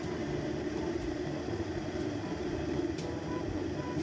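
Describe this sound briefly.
Stainless-steel electric kettle heating water toward the boil: a steady rumble with a few faint ticks, the water not yet boiling.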